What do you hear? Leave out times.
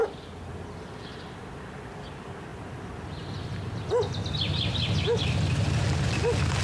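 A dog barking several times, mostly in quick pairs of barks, over an outdoor ambience with high twittering.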